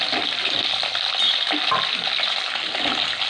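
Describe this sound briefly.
Pieces of aar catfish frying in hot oil in an aluminium wok, sizzling steadily, with the scrape and tap of a steel spatula turning them.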